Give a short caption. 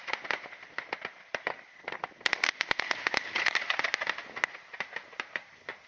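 Fireworks crackling.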